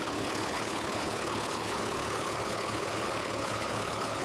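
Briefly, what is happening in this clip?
Doe Triple D tractor's twin Fordson Super Major four-cylinder diesel engines running steadily under load while pulling a six-furrow plough.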